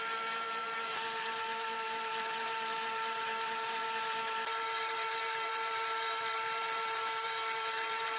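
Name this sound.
jointer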